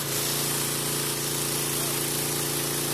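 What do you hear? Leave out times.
Pressure washer engine running steadily.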